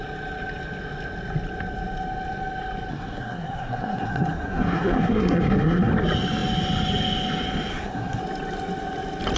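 Underwater sound picked up by a submerged camera: a steady high whining tone runs under a bed of water noise, and a louder rush of low water noise swells up about halfway through.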